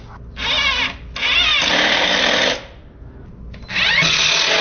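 Cordless drill driving wood screws through the top board into a wooden bench frame, in three runs. Each run rises and falls in pitch, and the last is the longest.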